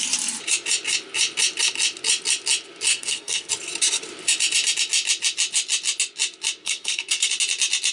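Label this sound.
knife, frying pan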